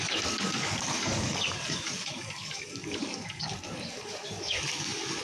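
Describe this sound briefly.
Outdoor building-site background.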